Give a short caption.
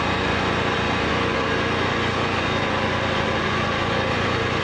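Champion 220-volt inverter generator running steadily, a constant engine hum with no change in speed.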